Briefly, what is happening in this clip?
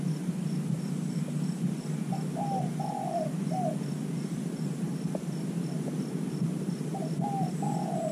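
Spotted dove cooing.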